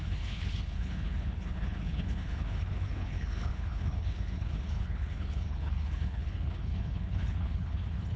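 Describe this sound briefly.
Freight train's tank cars and a bulkhead flatcar rolling steadily past: a loud, even rumble of steel wheels on rail.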